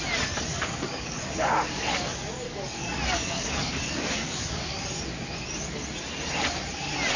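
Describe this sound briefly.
Electric motors of wing slot cars whining as they lap the track, the pitch rising and falling over and over as the cars accelerate and brake through the turns. Sharp clicks and knocks break in now and then.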